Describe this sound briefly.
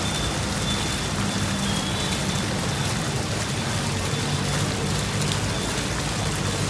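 Fountain water splashing steadily into a stone pool, a continuous rain-like patter with no let-up.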